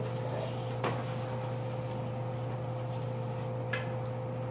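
Steady hum of hospital-room equipment, with two short clicks about a second in and about four seconds in.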